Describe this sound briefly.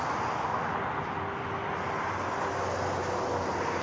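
Steady loud outdoor noise: road traffic mixed with the jet engines of a Boeing 737-800 approaching to land, with a few faint tones that slowly fall in pitch and fade.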